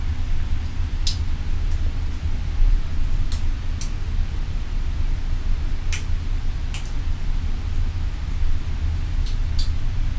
cave, Studenice, Slovenia - summer, words
Poljčane, Slovenia, 2 August 2015